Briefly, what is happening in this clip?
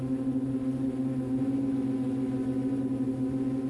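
Drone's electric motors and propellers humming at a steady pitch in flight, heard from on board.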